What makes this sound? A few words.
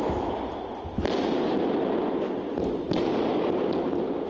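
staff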